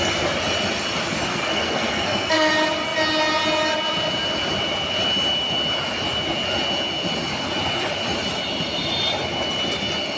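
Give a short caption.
Bangladesh Railway intercity passenger train passing close by.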